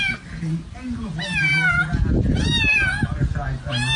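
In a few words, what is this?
dog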